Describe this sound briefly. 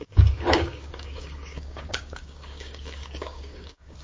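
Close-miked chewing and biting of a cheese-sauce-dipped burger, soft wet and crunchy mouth sounds, with a few short hums that fall in pitch. A steady low hum runs underneath.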